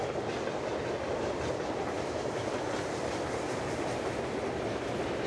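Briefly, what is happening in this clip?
Railway tank cars of a long freight train rolling past: a steady rumble and clatter of steel wheels on the rails.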